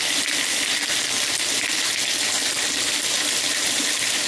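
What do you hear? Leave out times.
Steady rain falling on a garden, an even hiss of drops.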